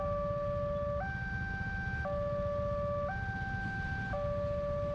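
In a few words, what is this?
crossing alarm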